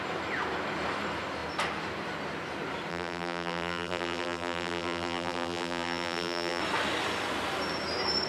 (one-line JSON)
{"title": "L'Aquila, San Bernardino-sagrato - 2017-05-29 05-S.Bernardino", "date": "2017-05-29 13:35:00", "latitude": "42.35", "longitude": "13.40", "altitude": "725", "timezone": "Europe/Rome"}